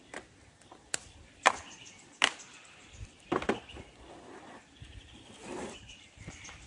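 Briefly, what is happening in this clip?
Birds chirping in the background, with scattered sharp clicks and knocks, a few of them loud.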